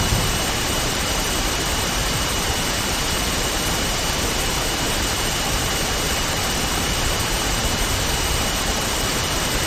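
Steady hiss of recording noise with a faint, thin high whine running through it, even and unchanging.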